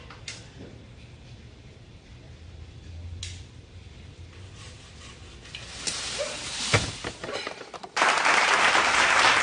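Palm fronds rustling, a few faint clicks and a knock, then a sudden loud rush of thrashing leaves about eight seconds in that keeps up to the end.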